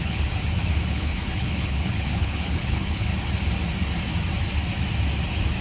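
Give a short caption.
Steady cabin noise inside a 2026 Tesla Model Y driving itself slowly across a parking lot: a low rumble of the moving car with the climate-control blower hissing over it.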